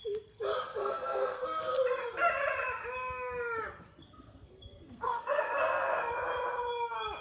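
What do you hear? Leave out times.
Aseel roosters crowing.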